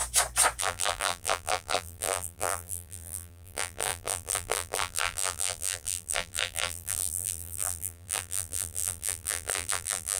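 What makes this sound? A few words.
inking paper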